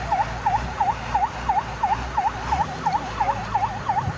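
Emergency vehicle siren sounding a fast warble, its pitch dipping and rising again about three times a second, over a low rumble.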